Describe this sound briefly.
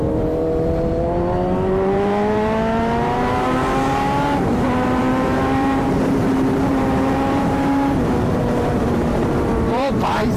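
Sport motorcycle engine under hard acceleration.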